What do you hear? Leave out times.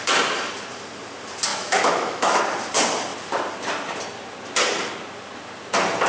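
A new sheet-metal deck filler panel on a 1968 Camaro being knocked and pressed down into its seat by hand.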